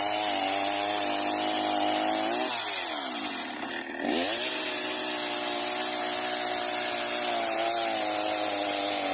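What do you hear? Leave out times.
Husqvarna two-stroke chainsaw at full throttle, ripping a log lengthwise along the grain. Its engine note drops and climbs back several times as the bar works through the wood.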